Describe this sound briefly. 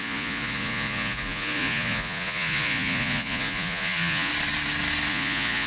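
Suzuki RG 500's two-stroke square-four racing engine running on a stand.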